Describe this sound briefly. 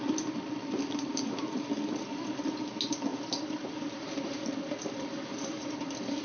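Sink tap left running, water pouring steadily into the basin, with a few sharp ticks now and then.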